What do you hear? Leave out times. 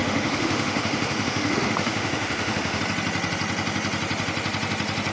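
Suzuki V-Strom 250's parallel-twin engine idling at a stop, faint and steady with a light regular pulse.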